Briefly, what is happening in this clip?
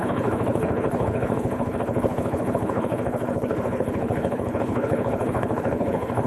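An engine running steadily at an even pitch, with three very brief dropouts.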